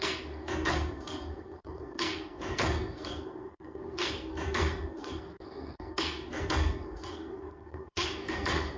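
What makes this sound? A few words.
clicking mechanism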